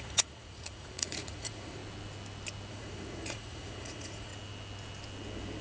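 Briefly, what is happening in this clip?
Small metal hand tools and parts being picked up and handled on a workbench: a scatter of sharp clicks and clacks.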